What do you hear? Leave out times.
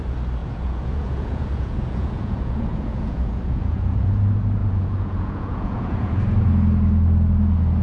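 Street traffic: cars passing with a low engine rumble and tyre noise, swelling and fading as each vehicle goes by.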